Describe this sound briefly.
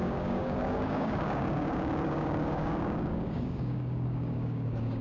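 2011 Subaru WRX STI's turbocharged flat-four running loud against its two-step launch-control rev limiter, stuttering with rapid regular cuts.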